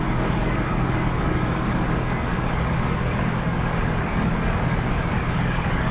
Dunkerque Braek Arcelor coke steel - DK Braek Arcelor coke steel
Dunkerque, Digue du Braek, opposite the Arcelor coking plant and oxygen steel plant. 2 x Behringer B2 Pro, EMU 1616m.